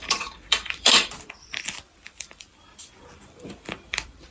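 Brief crinkling and rustling with small clicks from handling at the table, the loudest a short crackling burst about a second in, then a few faint ticks.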